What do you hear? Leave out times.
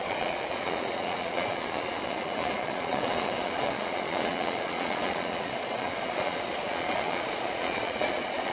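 A coal train approaching and passing close by.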